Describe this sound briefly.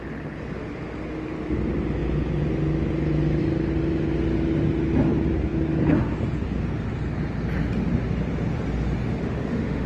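Tugboat diesel engines running in a steady low drone while working a ship off its berth.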